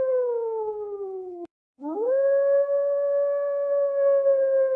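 Two long canine howls, each a steady pitched call that slides down in pitch. The first is cut off abruptly about one and a half seconds in; after a moment of silence the second rises, holds, and begins to fall near the end.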